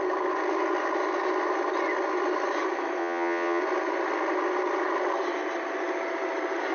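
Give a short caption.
JCB 3DX backhoe loader's diesel engine running steadily under load as the machine drives and works its backhoe arm, with occasional short rattles and clanks from the arm and bucket.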